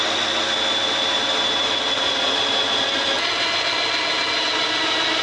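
Cordless drill running steadily as it bores a hole through the wall of a plastic container, a continuous motor whine whose pitch shifts slightly about halfway through.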